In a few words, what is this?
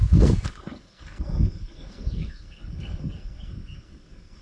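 footsteps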